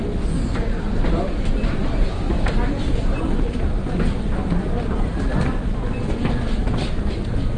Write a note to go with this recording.
same procedure as every year. beeps and murmer and steps ons stairs, christmas bookstore ambience